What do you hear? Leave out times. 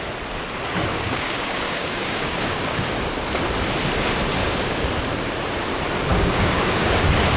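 Sea waves washing on the shore, with wind rumbling on the microphone.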